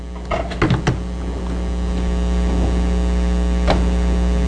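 Steady electrical mains hum that comes up louder about one and a half seconds in, with a few clicks in the first second and one more near the end.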